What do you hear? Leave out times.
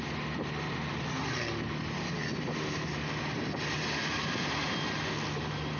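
Engine hum and road noise heard from inside the cabin of a moving vehicle.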